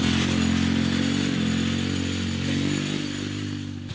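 Small engine of a mini quad running at a steady pitch and growing gradually quieter. A cut near the end brings in a louder burst of engine sound with a bending pitch.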